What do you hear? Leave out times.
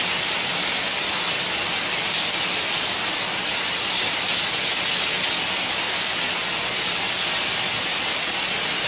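Steady rain falling: an even hiss, brightest in the high range, with faint ticks of individual drops.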